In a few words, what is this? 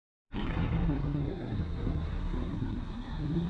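diesel engine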